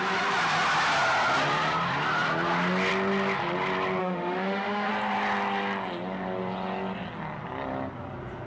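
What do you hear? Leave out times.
Street drift cars at full throttle: engines revving hard, with the note climbing and dropping again and again, while the tyres squeal and skid as the cars slide past.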